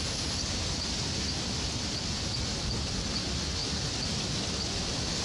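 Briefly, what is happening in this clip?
Outdoor night ambience: a steady low hiss and rumble.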